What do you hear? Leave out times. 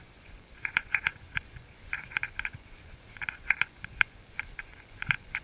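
Horse walking through dry leaf litter: irregular crunching and crackling of hooves in the leaves, with soft low thuds from the footfalls.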